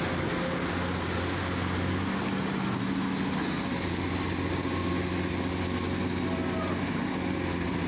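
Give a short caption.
Komatsu PC200 amphibious excavator's diesel engine running steadily under working load as the arm digs and lifts mud, its drone shifting slightly in pitch a few times.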